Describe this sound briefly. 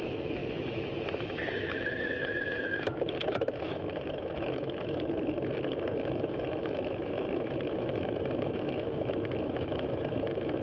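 Steady riding noise picked up by a bicycle-mounted action camera at about 20 km/h: wind rushing over the microphone and tyre hum on the road.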